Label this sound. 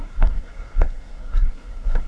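footsteps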